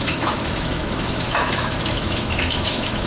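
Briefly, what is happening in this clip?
Halibut pieces frying in hot oil in a pan: a steady sizzle full of fine crackling, flaring briefly a few times as more floured pieces are laid in.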